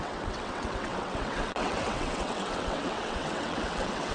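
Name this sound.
creek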